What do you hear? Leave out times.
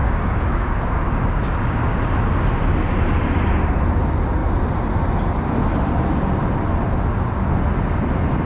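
Steady road noise of a car driving in city traffic: tyre rumble and wind, with no break.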